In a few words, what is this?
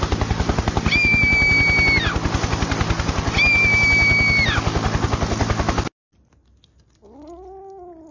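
kitten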